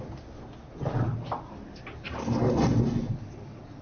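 People moving about in a meeting room, with two louder scraping, shuffling noises like chairs moved on the floor: one about a second in and a longer, louder one near the three-second mark.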